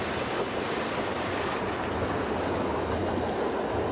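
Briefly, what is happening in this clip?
Passenger train behind a DB class 23 steam locomotive passing close by: a steady rumble and clatter of the coaches' wheels on the rails.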